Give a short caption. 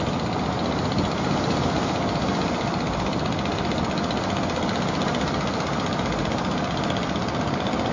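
Engines of outrigger fishing boats running steadily, mixed with the rush of surf around their hulls.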